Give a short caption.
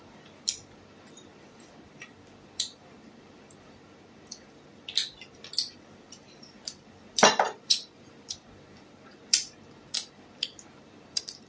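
Close-miked eating at a table: an irregular string of sharp clicks and smacks from chewing, mixed with cutlery and ceramic dishes clinking.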